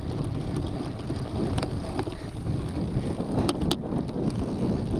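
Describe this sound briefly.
Wind rushing over the microphone of a camera riding on a mountain bike, with knobby tyres rolling over a dirt trail. Frequent sharp clicks and rattles come from the bike jolting over bumps.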